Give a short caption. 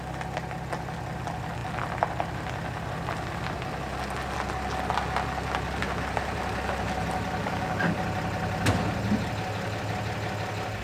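A Ram pickup truck's engine running at low speed while the truck backs up and stops.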